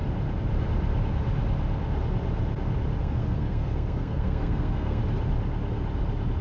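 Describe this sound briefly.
Sailboat's inboard engine idling steadily while the boat creeps up to a mooring ball.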